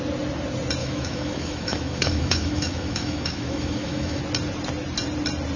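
A dozen or so light, sharp clicks and clinks at irregular intervals over a faint steady hum.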